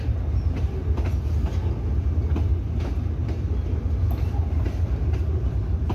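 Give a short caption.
Loaded tank wagons of a freight train rolling past at close range: a steady low rumble of steel wheels on rail, with repeated clicks and clacks as the wheels cross rail joints.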